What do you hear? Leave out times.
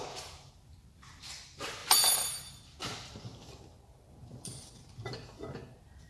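Yellow screen-printing mesh rustling and tearing as it is handled and cut with a razor blade.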